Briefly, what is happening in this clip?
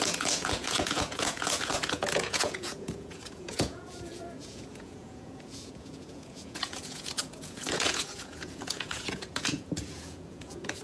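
A deck of tarot cards being shuffled by hand.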